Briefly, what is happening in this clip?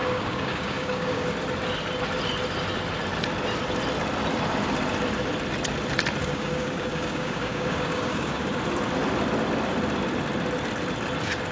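Trams and street traffic running by at a tram junction: a steady vehicle noise.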